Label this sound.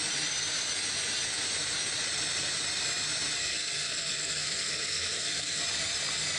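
drill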